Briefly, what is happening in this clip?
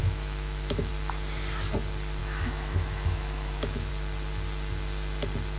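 Steady low electrical mains hum in the sound system.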